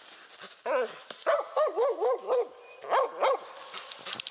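Laika hunting dog barking up at a marten treed in a birch, the steady baying of a dog holding game in a tree. A single bark about a second in, then a quick run of about six barks, then two more.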